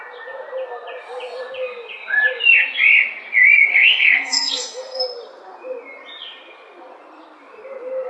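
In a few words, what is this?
blackbird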